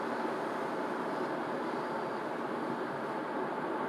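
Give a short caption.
Steady road noise of a car driving at about 30 mph, heard from inside the cabin: an even rumble of tyres and engine, with a few faint clicks.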